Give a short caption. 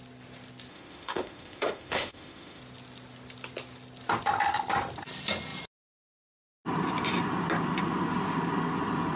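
Knife clicks and taps on a plastic cutting board as sausages are sliced.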